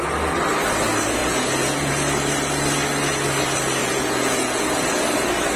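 Vidhata JF 2D chaff cutter and grinder running at full speed on its 3 HP single-phase electric motor: a loud, steady whirring with a low hum.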